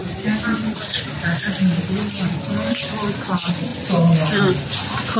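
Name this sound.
voices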